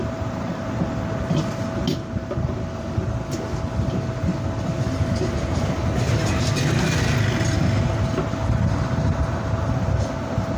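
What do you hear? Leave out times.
A spanner turning a nut inside a stainless-steel spin-dryer drum: metallic scraping, rattling and clicks, over a faint steady hum.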